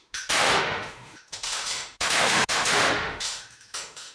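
Shotgun firing: about three loud blasts in quick succession plus a smaller one, each trailing off over most of a second.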